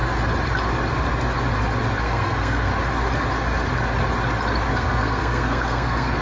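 Kitchen faucet running on its spray setting, a steady stream of water splashing onto a stainless steel sink and into the drain, with a low steady hum underneath.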